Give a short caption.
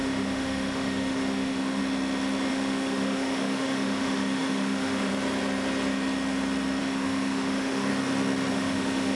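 The DC-3 Dakota's two radial piston engines running at takeoff and climb power, heard inside the cockpit as a loud, steady, deep drone.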